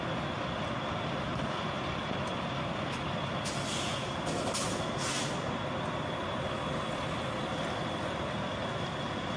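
Tractor-trailer engine running steadily while the rig manoeuvres, with three short hisses of released air from the air brakes between about four and five and a half seconds in. A sharp click comes about one and a half seconds in.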